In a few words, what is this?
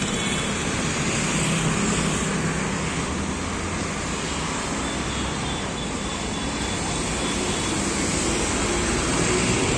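road traffic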